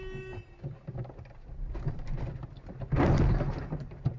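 A car horn sounding steadily cuts off about half a second in, over low engine and road rumble. About three seconds in comes a short, loud, harsh crunch of a vehicle collision, followed by a few clicks and knocks.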